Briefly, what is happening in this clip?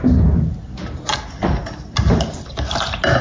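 Bread-dough liquids being mixed by hand: a silicone spatula stirs milk, yeast and eggs in a glass measuring jug, with repeated knocks and clinks against the glass.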